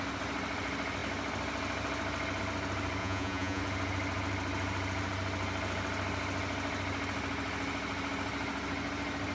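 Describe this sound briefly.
Small CNG compressor (DAVY MF-50, 200 bar) running loaded with a steady mechanical hum.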